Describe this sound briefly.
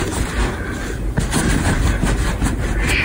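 Soft, irregular rubbing and rustling of a terry towel worked over a cat's wet fur in quick strokes as the cat is towel-dried after its bath.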